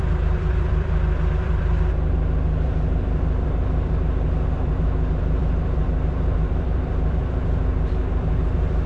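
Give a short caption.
Compact loader's engine running steadily, a constant low hum.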